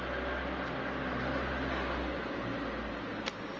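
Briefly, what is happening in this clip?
Foot-pedal heat sealer humming steadily while its jaw is clamped shut on a plastic bag.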